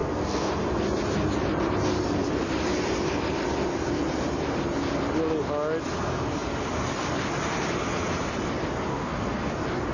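Steady, loud rushing noise of wind and traffic on the microphone, with faint voices in the background and a brief rising chirp about five and a half seconds in.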